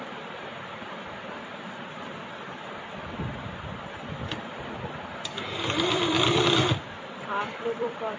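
Electric sewing machine running one short burst of stitching, about a second and a half long, near the end, then stopping abruptly. It is sewing a pleat dart into satin saree fabric.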